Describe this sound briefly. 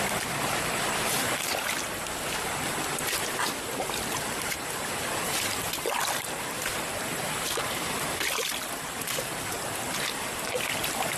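A small bamboo-handled digging tool striking and scraping waterlogged mud in irregular strokes, with wet splats and sloshing of muddy water, over a steady hiss of running water.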